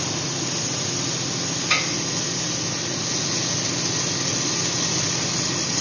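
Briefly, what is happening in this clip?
CNC oxy-fuel cutting torch hissing steadily as its oxygen jet burns through thick steel plate, with a low hum underneath.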